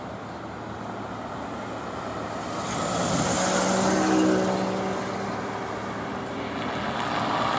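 Road traffic with a car passing close by: the sound swells to a peak about halfway through, with engine hum and tyre noise, then fades back into the steady traffic background.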